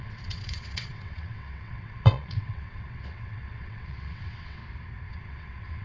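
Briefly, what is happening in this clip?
Wooden wire soap cutter working through a loaf of hot process soap.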